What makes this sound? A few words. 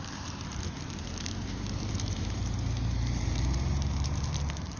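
wind noise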